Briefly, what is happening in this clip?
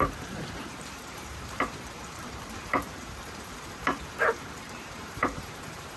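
Steady rain.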